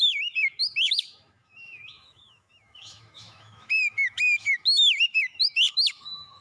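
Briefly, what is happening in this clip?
Oriental magpie-robin singing: phrases of quick, varied whistled notes that swoop up and down, broken by short pauses.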